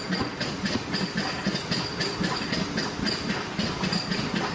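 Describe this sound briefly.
Steam-hauled train running, heard from an open carriage window: a steady rhythmic clatter of the coach wheels over the rail joints.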